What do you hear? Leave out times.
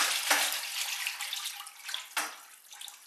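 A wire whisk stirring liquid glaze in a plastic bucket.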